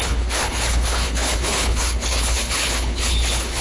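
Paper towel being scrubbed back and forth under a shoe on a hard laminate floor, wiping up spilled food: a steady run of repeated rubbing strokes.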